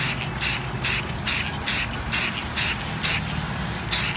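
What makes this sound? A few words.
spray can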